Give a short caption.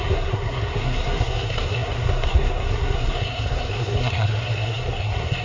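Cessna 172R's four-cylinder Lycoming engine and propeller running at low power through the approach, flare and landing roll, heard from inside the cabin.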